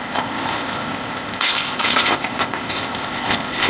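Plastic Blu-ray case being handled and snapped open: one sharp plastic click about one and a half seconds in, followed by a few smaller clicks and rustling.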